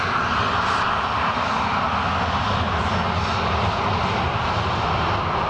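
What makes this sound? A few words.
jet engine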